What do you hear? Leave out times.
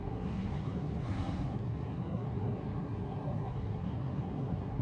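Interior sound from the rear of a 2011 NABI 416.15 (40-SFW) transit bus with its Cummins ISL9 diesel engine running steadily.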